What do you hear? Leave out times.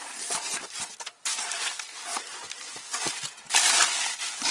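Bubble wrap and newspaper packing crinkling and rustling in irregular spells as items are lifted out of a cardboard box, with a few light knocks.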